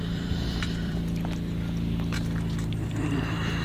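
Footsteps on a dirt path as people walk, irregular single steps, over a steady low hum.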